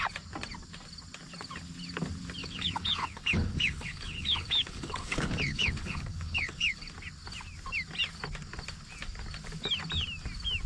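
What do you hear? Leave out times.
A flock of Cornish Cross broiler chickens peeping and clucking.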